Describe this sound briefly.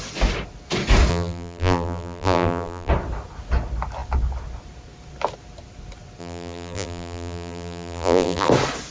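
A turntable holding a painted tile is handled and turned by hand: a run of low bumps, knocks and short rubbing scrapes, a quiet spell.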